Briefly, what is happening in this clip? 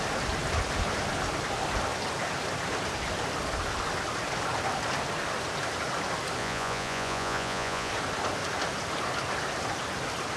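Heavy rain falling steadily, an even, unbroken hiss of countless drops.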